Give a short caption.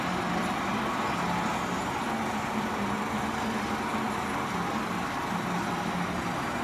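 Howa engine lathe running on test, its spindle and headstock gearing turning steadily with a constant low hum.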